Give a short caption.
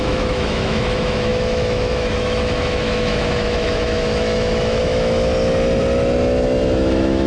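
Aprilia Tuono V4 Factory's V4 engine at racing speed, its pitch falling under braking and downshifts and climbing again through the gears.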